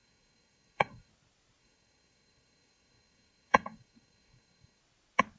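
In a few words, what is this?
click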